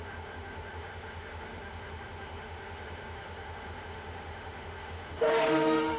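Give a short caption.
Steady low rumble of a diesel-hauled sleeper train standing at the platform.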